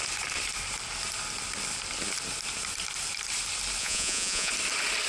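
Snowboard sliding over snow: a rough, steady scraping hiss with many small clicks, mixed with wind rushing over the action camera's microphone. It grows louder near the end.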